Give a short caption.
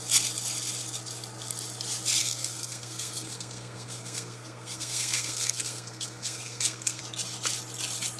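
Deer feeding in dry leaf litter.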